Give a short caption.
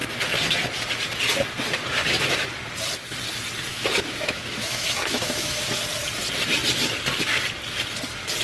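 Water running and splashing as a makeup bag is washed and set to soak, with many irregular splashes and knocks from handling.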